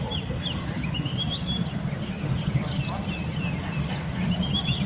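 Birds chirping in short arched phrases, repeated every second or so, over a steady low rumble and a thin high whine.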